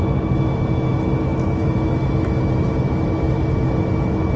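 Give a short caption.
Boeing 737 MAX 9 cabin noise heard from a window seat beside its CFM LEAP-1B engine during the climb: a loud, steady jet rush with several constant humming tones, unchanging throughout.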